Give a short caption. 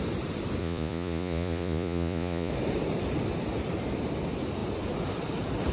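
Atlantic surf breaking and washing up a sandy beach, with wind buffeting the microphone as a steady low rumble.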